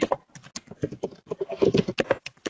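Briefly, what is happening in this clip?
Typing on a computer keyboard: quick runs of keystroke clicks with short pauses between them as a line of text is typed.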